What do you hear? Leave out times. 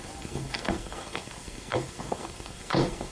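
Screwdriver prying at a circuit board inside an avionics radio: scattered sharp clicks and knocks of the tip against the board and metal chassis.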